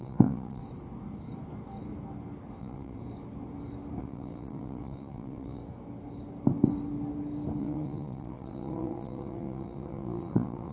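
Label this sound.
fireworks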